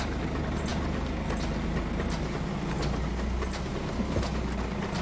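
4WD winch hauling a Toyota FJ40 LandCruiser out of a mud hole under load, with the vehicle's engine running: a steady motor drone with scattered clicks.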